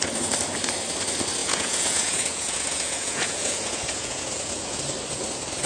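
Bacon strips sizzling on a hot flat-top griddle: a steady hiss with a few faint crackles.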